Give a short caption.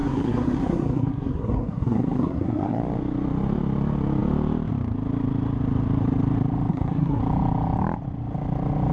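KTM 450 EXC single-cylinder four-stroke enduro engine running under way close to the microphone, its pitch rising and falling with the throttle.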